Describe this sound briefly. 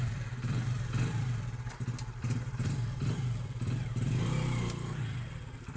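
Hero commuter motorcycle's small single-cylinder engine idling steadily.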